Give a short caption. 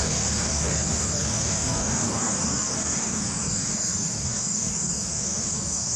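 Steady outdoor noise.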